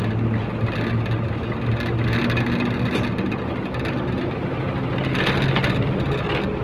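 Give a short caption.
Engine and road noise inside a moving bus: a steady rumble with a low hum that rises and falls in pitch as the bus changes speed.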